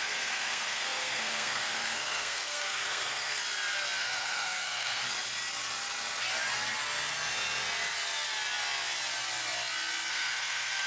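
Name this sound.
jigsaw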